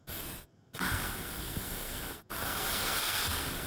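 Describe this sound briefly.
Steady microphone hiss that cuts in and out several times, as if through a noise gate.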